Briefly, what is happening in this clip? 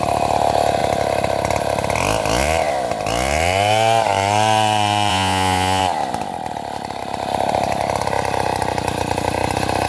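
Stihl MS 070 two-stroke chainsaw running hard, its engine pitch dipping and climbing back again and again as the throttle is eased and reopened.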